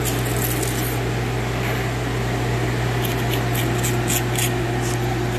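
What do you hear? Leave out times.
A putty knife scraping and spreading grout over ceramic floor tiles in short, irregular strokes, working it into joints where the grout was missing. A steady low hum runs underneath.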